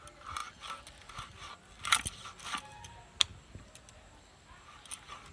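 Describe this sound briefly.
Aar catfish being cut on a boti blade: scattered crunches and clicks as pieces of fish are pushed through the blade.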